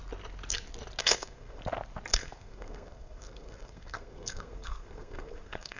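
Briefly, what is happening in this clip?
A person chewing and eating with the mouth, a meal of rice with dal and fish curry: many irregular, sharp mouth clicks and crunches.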